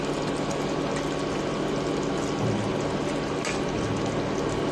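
Chicken curry simmering in a pot as a wooden spoon stirs through the thick sauce, with two sharp knocks of the spoon against the pot, one at the start and one a little past halfway.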